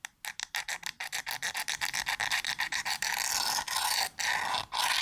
Sound effects > Objects / House appliances
Match Strike on Box – Lo-fi Sound
This snippet captures the abrasive sound of a match being struck against its box, recorded with an older mobile phone. The lo-fi quality adds a raw, repetitive scratch that creates a sharp, unpleasant texture, followed by a quick puff as the match is extinguished. Perfect for adding an irritating, tactile element to your projects.